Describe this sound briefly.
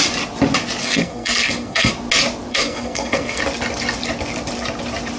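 Wire whisk beating a liquid marinade in a plastic mixing bowl.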